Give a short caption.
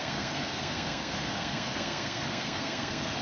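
Steady rushing of water pouring over a small waterfall at a low dam on a creek.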